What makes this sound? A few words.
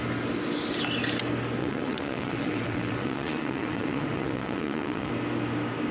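machinery hum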